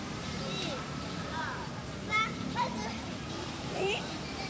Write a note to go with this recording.
in the Park, Child, Aircraft flying through, Sony Hi-MD MZ-RH1 +Sony ECM-MS907